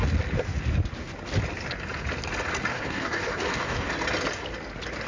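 A bicycle ridden over a rough dirt track: wind rumbles on the microphone, with steady crunching from the tyres and scattered rattles and clicks from the frame.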